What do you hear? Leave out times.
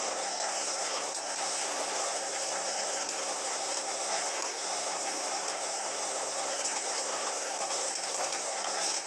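Fishing boat's engine running steadily, with a constant hiss of wind and water and scattered small ticks.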